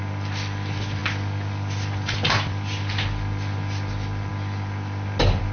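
Steady low hum of running aquarium equipment. Over it come a few short clicks and knocks between about a half and three seconds in, and a single louder knock about five and a half seconds in.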